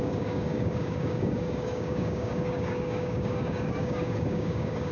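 Motorboat engine running steadily under way: a constant drone with a steady hum in it.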